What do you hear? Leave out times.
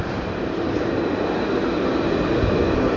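Modern street tram rolling past on its rails: a steady running rumble with a motor hum that builds as it nears.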